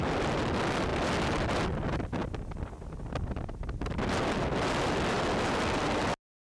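Strong wind from Hurricane Maria buffeting the microphone, loud and rough, over the wash of storm surf breaking on the beach. The sound cuts out completely for about half a second near the end.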